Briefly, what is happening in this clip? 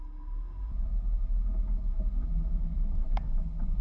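A Jeep driving over an off-road course.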